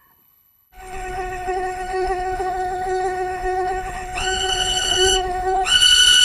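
Quadcopter drone's propellers whining steadily, starting about a second in. A higher-pitched whine joins twice, for about a second each time. A brief loud rush of noise comes near the end.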